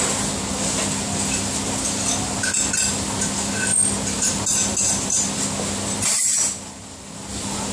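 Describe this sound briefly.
Crockery and cutlery clinking and knocking as dirty dishes are handled and scraped, scattered clinks over a steady low hum.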